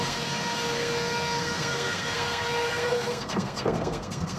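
Sawmill's giant circular head saw running, a steady whine over a hiss; about three and a half seconds in the whine drops away and a rougher, stuttering noise takes over.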